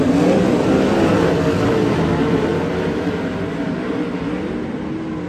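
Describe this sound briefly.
A field of sprint cars racing around a dirt oval, several V8 engines running together with pitch rising and falling through the turns.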